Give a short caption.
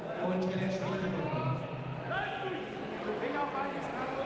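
Several voices talking and calling out over one another in a large sports hall, with no single speaker standing out.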